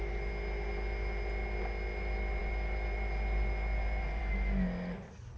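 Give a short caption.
Electric drive motor of a radio-controlled container ship model running with a steady whine over a deep rumble, heard through the hull-mounted camera.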